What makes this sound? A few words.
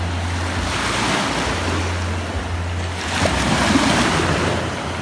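sea waves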